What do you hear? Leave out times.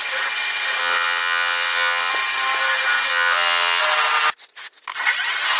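Wood lathe running with a cloth pressed against a spinning resin-and-golf-ball blank: a steady rubbing hiss over the motor.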